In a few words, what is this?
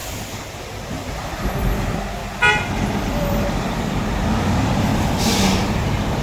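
truck engine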